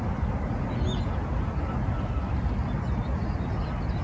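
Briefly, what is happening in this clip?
Steady low outdoor rumble with birds calling here and there.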